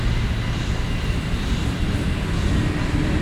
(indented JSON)
{
  "title": "赤土崎新村, Hsinchu City - Morning in the park",
  "date": "2017-09-21 06:34:00",
  "description": "Used to be a military residential area, It is now green park, Birds call, Healthy gymnastics, Binaural recordings, Sony PCM D100+ Soundman OKM II",
  "latitude": "24.80",
  "longitude": "120.99",
  "altitude": "41",
  "timezone": "Asia/Taipei"
}